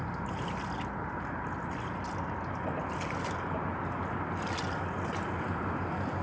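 Small waves lapping and sloshing against shore rocks over a steady wash of water, with a few light clicks scattered through.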